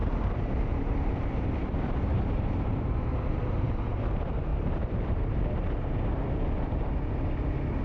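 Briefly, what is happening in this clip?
Motorcycle underway on the road: the engine runs under a steady, loud rush of noise, with no marked revving or gear changes.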